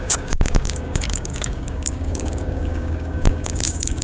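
Steady low drone of a Volvo semi-truck cab on the move, broken by a string of sharp cracks and knocks. There is a quick cluster of them about half a second in, a few scattered ones after, and more near three and a half seconds and near the end.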